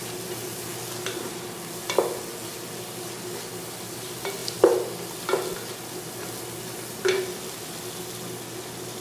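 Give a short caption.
Onion-tomato masala with cashews frying in oil in a nonstick pot, sizzling steadily as a wooden spatula stirs and scrapes it. A few sharp knocks of the spatula on the pan come through.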